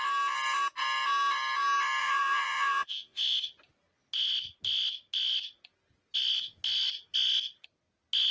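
Emergency-alert alarm tones. A harsh, steady alarm tone with many overtones runs for about three seconds, then cuts suddenly to short high-pitched beeps in groups of three or four with brief pauses between groups.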